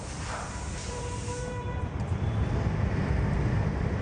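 A low, steady rumble of a passing vehicle, with the hiss of a hand trigger spray bottle in the first second or two.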